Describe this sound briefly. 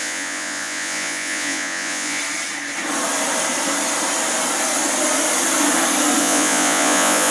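Oxy-fuel cutting torch hissing steadily as it cuts holes through steel tubing.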